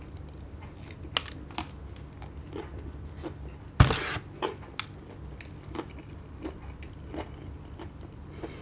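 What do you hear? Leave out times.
Close-up eating sounds: crunchy bites and chewing of a KFC Double Down, crispy fried chicken fillets used in place of a bun, with many small crackles and wet chewing clicks.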